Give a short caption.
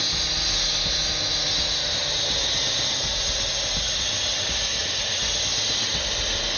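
Fast Cut SLR cut-off saw running at full throttle, its engine under load as the diamond blade grinds through concrete, with a loud, steady high-pitched hiss of blade on stone.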